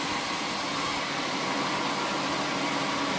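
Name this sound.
bandsaw mill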